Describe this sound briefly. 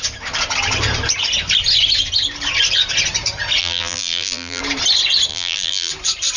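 A flock of budgerigars chattering and chirping, many short calls overlapping without a break.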